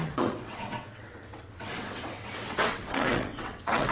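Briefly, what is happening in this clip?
Irregular clunks and rattles from a BMW E30's pressed-steel front core support being rocked back and forth by hand against the body, as it is worked loose after its spot welds have been cut.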